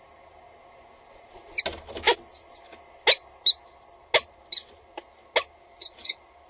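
Peregrine falcon arriving on a metal grating: a short flurry of knocks about one and a half seconds in, then single sharp clicks and taps roughly once a second, some with a brief high metallic ping, over a steady low hum.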